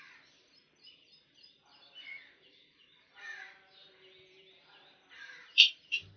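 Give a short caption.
Birds calling in the background, a string of short repeated notes among them.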